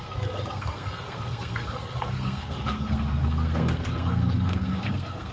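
Chicken pieces deep-frying in a large wok of hot oil, a steady bubbling sizzle with a few sharp clicks. The chicken is already cooked and is being fried a second time with its galangal spice to crisp it. A low hum sits underneath.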